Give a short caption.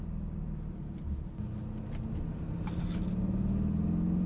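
Mercedes-Benz E63 AMG's 5.5-litre twin-turbo V8, heard from inside the cabin in Sport Plus mode, accelerating.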